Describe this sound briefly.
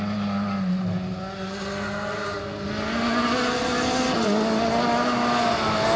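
Renault Clio rally car's engine revving hard at full throttle on a gravel stage, its note climbing and dropping sharply through gear changes over several passes.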